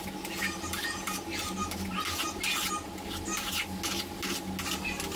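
Steel spoon stirring and scraping thick rava kesari (semolina halwa) in a steel kadai, a run of soft irregular clicks and scrapes, with a faint steady hum behind.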